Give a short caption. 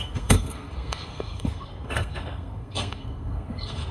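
Hand digging and crumbling through loose potting compost in a plastic planter, giving scattered rustles and light clicks.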